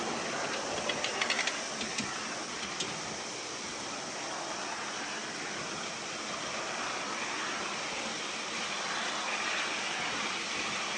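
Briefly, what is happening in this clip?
3½-inch gauge Heilan Lassie live-steam model locomotive running along a raised track.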